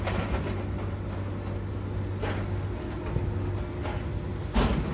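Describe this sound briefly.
Diesel engine of a Sennebogen material handler running steadily while its grapple tears apart an armored truck's steel body.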